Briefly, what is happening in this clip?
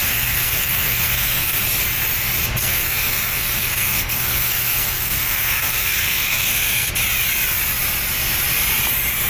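Compressed-air paint spray gun hissing steadily while spraying paint.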